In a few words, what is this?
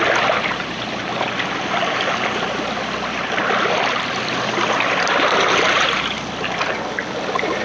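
water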